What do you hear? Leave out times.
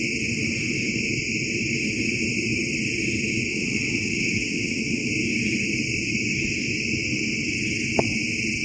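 Insect chorus: a steady high trilling.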